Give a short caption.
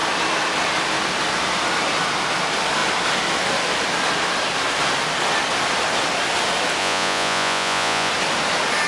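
Steady rush of water in an indoor water park's lazy river, with faint children's voices in the din now and then.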